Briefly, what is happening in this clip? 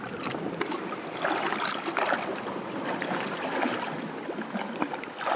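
Shallow seawater lapping and splashing around rocks, broken by many sharp clicks and knocks as hands and a tool work at the rock.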